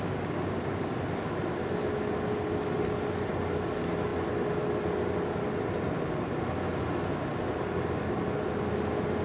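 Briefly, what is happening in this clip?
Ship engines droning steadily.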